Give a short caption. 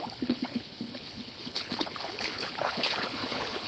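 Shallow muddy water sloshing and splashing as a round mesh scoop net is worked through it, in a string of irregular splashes.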